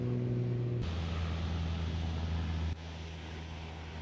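A steady low engine-like hum that jumps to a lower, stronger drone about a second in and turns quieter near the end.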